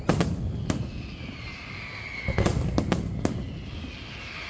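Aerial fireworks display: shells bursting with sharp bangs, two early and a quick cluster of four near the middle. A high hiss that slowly drops in pitch runs between the bangs.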